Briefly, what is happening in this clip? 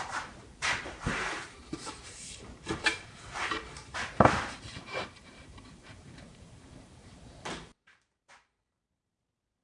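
Solid wood boards being handled on a wooden workbench while a dovetailed bookshelf case is dry-fitted: scraping and rubbing with light wooden knocks.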